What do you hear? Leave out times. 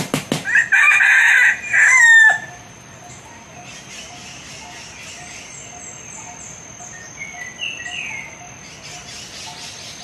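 A red junglefowl rooster beats its wings in a quick run of claps.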